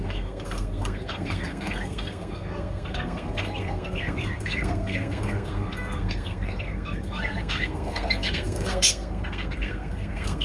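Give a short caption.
Budgerigars chirping and chattering in short, quick notes, with a few sharp louder clicks.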